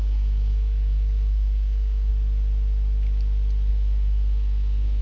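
Steady low electrical mains hum with a stack of overtones and a faint hiss beneath it, unchanging throughout.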